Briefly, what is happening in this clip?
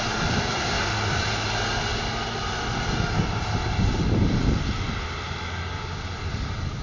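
Diesel farm tractors pulling forage wagons driving past.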